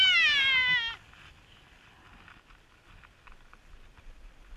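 A woman's loud, high-pitched scream while she falls on her snowboard, sliding down in pitch and stopping about a second in. Faint scuffs and ticks of snow follow.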